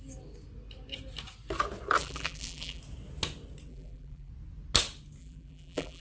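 Hard plastic parts of an air-conditioner deflector frame being handled and fitted together: a run of small clicks and scrapes, then a sharp plastic snap about five seconds in and a smaller click about a second later.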